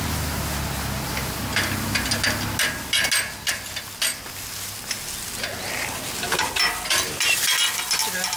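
Metal clicking and rattling of a wire-mesh gate and its latch being worked, in two bunches of sharp clicks a few seconds apart. A low rumble underlies the first three seconds and then fades.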